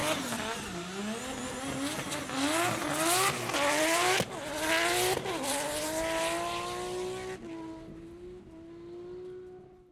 Drift race car, Donut
Close proximity, from idling pack, performance car starts, immediately executes a 1080-degree donut, and travels to distant first corner. Revs and squeals.
Stereo XY coincident pair, 44k1Hz@16-bit
Recorded at Hampton Downs Motorsport Park & Events Centre, Dec 3, 2022.
Event: Mad Mike's Summer Bash.